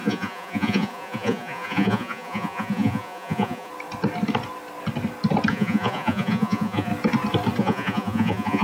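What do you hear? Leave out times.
Computer keyboard being typed on: faint, quick, irregular runs of key clicks with brief pauses between runs.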